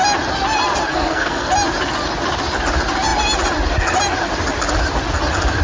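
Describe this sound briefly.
Swans and a large flock of ducks calling on the water: scattered short honking calls over a steady chatter of many birds.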